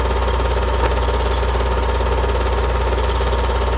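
Film projector running with a steady, fast mechanical clatter and hum, with a single sharp click about a second in.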